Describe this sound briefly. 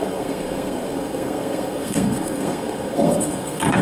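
Baked clay being bitten off and crunched between the teeth: sharp, irregular cracks and crunches.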